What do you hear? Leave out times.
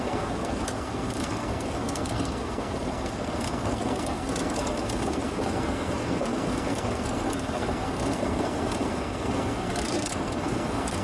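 Yamaha golf cart driving along at steady speed: continuous drivetrain and tyre noise, with frequent small clicks and crackles throughout.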